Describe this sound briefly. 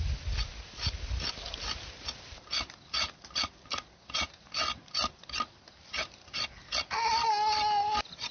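A large knife scraping and chopping the skin off raw cassava roots.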